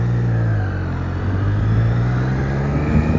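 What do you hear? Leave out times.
Triumph Daytona 675R's three-cylinder engine pulling away.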